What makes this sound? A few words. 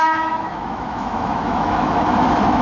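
train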